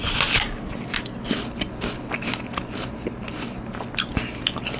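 A bite into a firm, crunchy SugarBee apple: a loud crunch as the teeth break through, then chewing with a scatter of smaller crunches.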